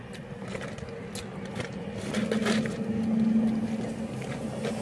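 Steady low hum of a car idling, with short clicks and rustles of a plastic fast-food cup and straw as a drink is sipped. The hum grows louder for a couple of seconds midway.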